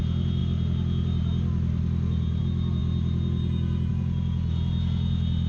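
Honda CBR650R's inline-four engine idling steadily at a standstill.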